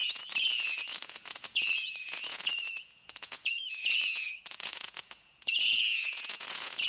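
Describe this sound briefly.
A 100-shot missile firework cake firing in quick succession: a stream of whistling missiles with crackling pops.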